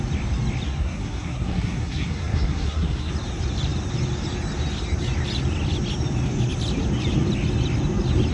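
Diesel railcar engine giving a low, steady rumble as it moves into a station loop line, growing louder near the end. Birds chirp over it.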